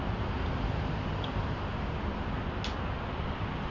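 Steady low background hum and noise with a single light click about two and a half seconds in.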